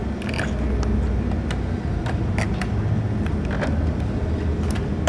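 Irregular light plastic clicks and ticks as a yarn holder is worked onto the hooks of a circular knitting machine by hand, over a low steady hum.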